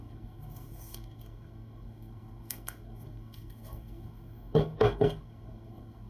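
Trading card being handled in a rigid plastic toploader holder: two faint plastic clicks, then about two seconds later three quick, sharp knocks of the hard plastic holder. A faint steady low hum runs underneath.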